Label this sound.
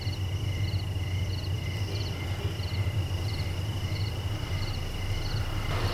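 crickets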